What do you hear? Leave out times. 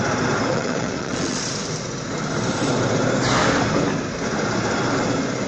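Horizontal veneer slicing machine running and slicing a log.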